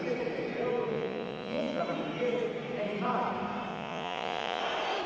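A man speaking, like a broadcast commentator talking; no other sound stands out.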